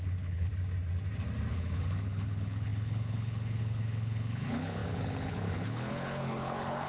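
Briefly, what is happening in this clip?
The 606-cubic-inch naturally aspirated big-block Chevy V8 of a 1968 Chevelle running steadily at the drag strip starting line.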